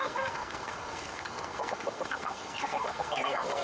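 Chickens clucking in short, scattered calls, with a longer drawn-out call near the end.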